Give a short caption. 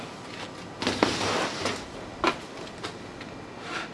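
Irregular scraping strokes and a few short, sharp knocks of utensils being worked on cookware.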